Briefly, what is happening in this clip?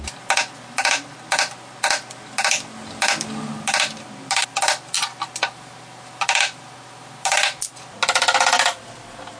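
A series of sharp wooden knocks: a wooden mallet striking a carving chisel into a small wooden part held in a jig.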